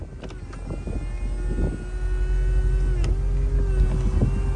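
2014 Chevrolet Corvette's power convertible top lowering: its electric motor comes in with a steady whine about half a second in, dipping briefly partway through, over the low rumble of the car's 6.2-litre V8 idling.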